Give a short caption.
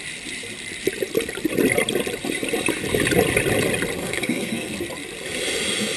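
A scuba diver's regulator breathing, heard underwater.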